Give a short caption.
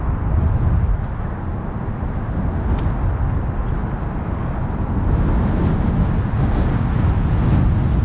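Wind buffeting the camera's microphone: a steady, low, uneven noise that swells and eases.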